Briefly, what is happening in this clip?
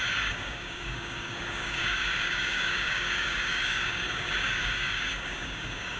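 Sport motorcycle on the move: a loud, steady rush of wind and road noise with the engine's hum underneath, its pitch slowly rising and falling.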